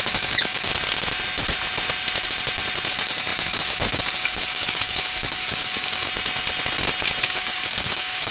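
Kitchen knife dicing sausage on a wooden cutting board: quick, irregular taps of the blade striking the board, with a few louder knocks.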